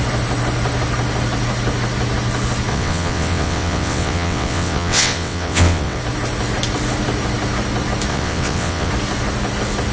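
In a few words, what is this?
washing machine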